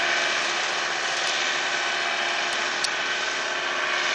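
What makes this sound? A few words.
paramotor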